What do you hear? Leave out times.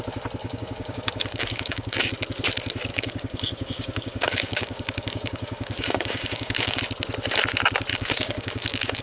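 Honda TRX420 quad's single-cylinder four-stroke engine idling steadily at standstill, with irregular crackles and clicks on top.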